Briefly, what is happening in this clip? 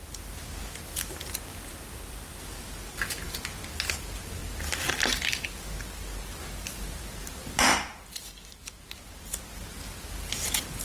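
Soft clay and slime being squeezed out of small plastic bags into a plastic tub: irregular squelching and bag-crinkling handling sounds.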